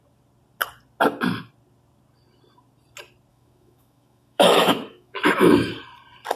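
A woman coughing while eating: a couple of short coughs about a second in, then two loud coughs about four and a half seconds in, with a few small clicks between.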